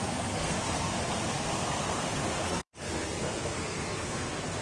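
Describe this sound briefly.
Steady rush of a stream running over rocks.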